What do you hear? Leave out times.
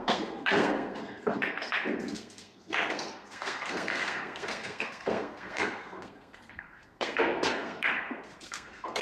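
Russian pyramid billiard balls clicking: cue tip on ball and balls knocking together, a dozen or so sharp irregular clicks, some from neighbouring tables, ringing briefly in a large hall.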